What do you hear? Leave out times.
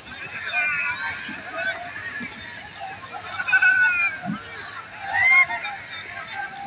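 Outdoor field ambience: insects buzzing in a steady high drone.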